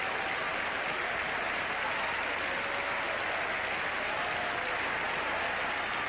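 Large crowd applauding steadily, a dense, even clapping.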